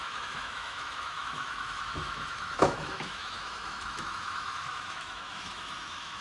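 Model trains running on a tabletop layout: a steady mechanical rattle and whir of locomotive and cars on the track, with one sharp knock a little over two and a half seconds in.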